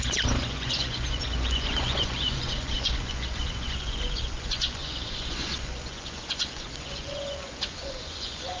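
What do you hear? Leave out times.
Small songbirds chirping, likely the European goldfinches and house sparrows feeding on sunflower seeds.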